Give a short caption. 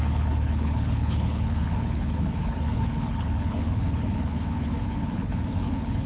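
A small sightseeing boat's motor running steadily.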